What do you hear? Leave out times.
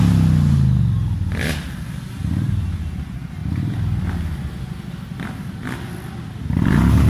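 Motorcycle engines in a slow-moving column, revving up and falling back several times, the pitch rising and dropping with each blip of the throttle.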